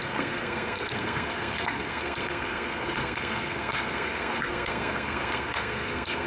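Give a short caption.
Spoon stirring a thick mixture of milk, sago pearls and diced mango: wet squishing with irregular small clicks of the spoon against the pot.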